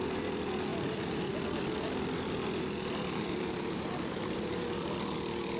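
A pack of clone-class racing go-karts at speed, their small single-cylinder four-stroke engines droning together in several overlapping tones.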